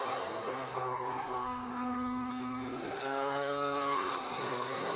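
Radio-controlled model airplane in flight: its motor and propeller drone steadily, the pitch wavering a little and dipping near the end.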